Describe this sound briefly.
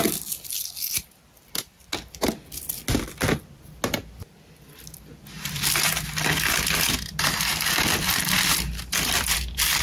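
Aluminium foil crinkling and rustling as hands work in foil parcels, in irregular bursts.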